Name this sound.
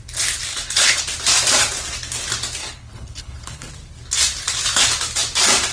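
card pack wrapper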